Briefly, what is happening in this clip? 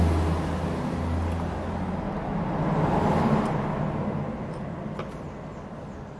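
Passing road vehicle.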